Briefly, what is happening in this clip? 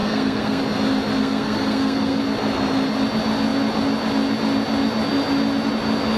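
Quadcopter's electric motors and propellers humming steadily in flight, heard close up from the drone's own camera, with wind rushing over the microphone.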